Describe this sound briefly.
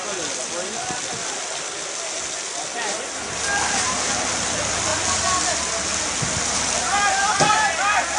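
Steady rushing hiss of a fire hose spraying water over the low hum of a fire engine.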